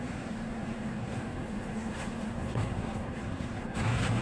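Steady mechanical hum of kitchen machinery. A sharp click comes about two and a half seconds in, and about a second later there is a short double clatter as a stainless-steel bowl is picked up.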